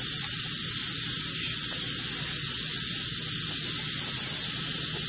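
A steady, even hiss with a faint thin high tone in it and no change in level; no sound of the floss handling stands out above it.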